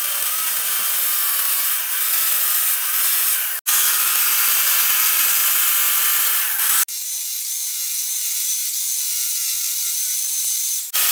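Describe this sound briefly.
A chainsaw runs and cuts into a hardwood stump, as a steady high-pitched cutting noise with a wavering whine.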